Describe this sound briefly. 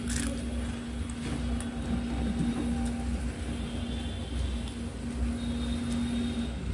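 Fingers working rice on a steel plate, giving scattered small clicks and scrapes. Under them runs a steady low rumble with a faint humming tone.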